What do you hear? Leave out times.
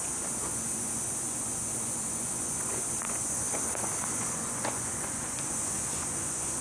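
Steady high-pitched insect drone throughout.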